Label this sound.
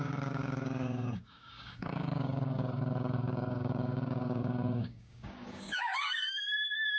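dog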